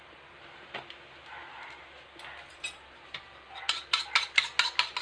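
A metal spoon beating egg in a ceramic bowl: about four seconds in it starts clinking against the bowl rapidly, about five strokes a second, after a few single light taps.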